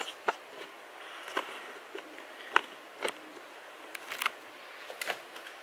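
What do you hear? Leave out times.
Handling noise: a string of sharp, separate clicks and taps from hands handling the camera and the unboxed items.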